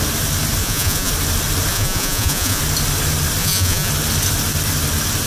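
Beef steak searing in a hot frying pan: a steady sizzle over a low hum, with a faint pop about three and a half seconds in.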